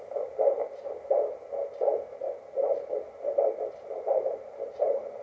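Fetal Doppler playing a heartbeat through its speaker as a train of whooshing pulses, about one and a half a second. That slow pulse is the mother's own heartbeat, with the baby's faster heartbeat also picked up.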